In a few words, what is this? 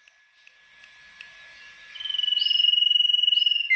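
songbird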